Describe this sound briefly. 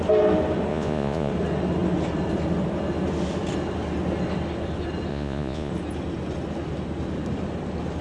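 Passenger train cars rolling steadily past over the rails.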